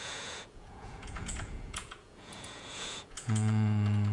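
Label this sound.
computer keyboard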